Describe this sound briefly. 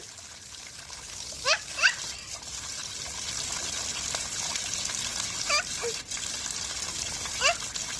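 Water running from an outdoor wall tap and splashing onto the stone ground as a baby's hands play in the stream.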